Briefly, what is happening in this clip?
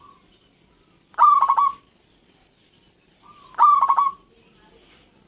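Zebra dove (perkutut) cooing.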